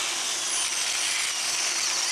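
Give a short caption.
Handheld power tool with a socket spinning nuts onto the bolts of an extruder's spindle bearing housing flange; its motor whine slides up and down in pitch as the nuts run down.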